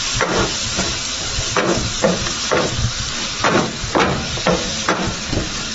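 Minced meat and chopped onion sizzling as they fry in a nonstick pot, stirred with a wooden spoon that makes short scrapes against the pan every half second or so.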